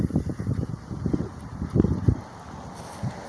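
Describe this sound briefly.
Street traffic: a car passes.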